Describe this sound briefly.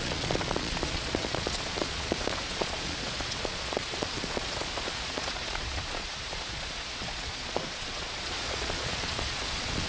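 Heavy rain falling steadily, with many small drops pattering on a surface, during a thunderstorm.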